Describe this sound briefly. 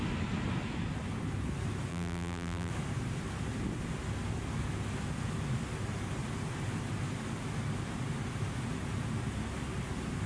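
Wind buffeting the microphone on a moving boat at sea, over the steady low drone of the boat's engine and the sea washing past.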